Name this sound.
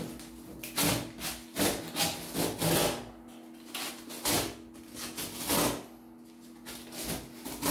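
handling noise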